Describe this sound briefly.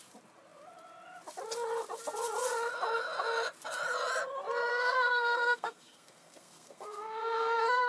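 Several hens clucking and cackling close by, in bouts of loud calls, several of them long and drawn out with a rising pitch, with short quieter gaps between bouts.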